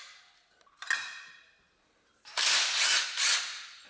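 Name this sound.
impact driver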